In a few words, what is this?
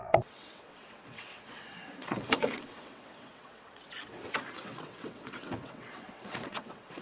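canoe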